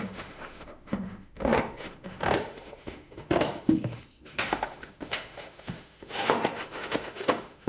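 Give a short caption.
Cardboard boxes being cut with scissors and handled: irregular snips, scrapes and rustles of cardboard on and off.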